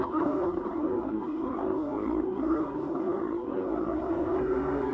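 1972 Yamaha LT2 100 Enduro's single-cylinder two-stroke engine running at low speed, its pitch wavering gently up and down.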